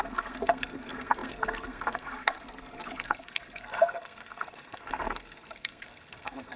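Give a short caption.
Underwater sound picked up by a dive camera: irregular clicks, knocks and scrapes as a speargun and a speared mullet are handled, over a faint watery hiss.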